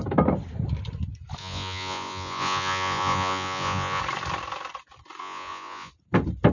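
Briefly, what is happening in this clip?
A hooked tuna being hauled in by hand line and landed in a small boat.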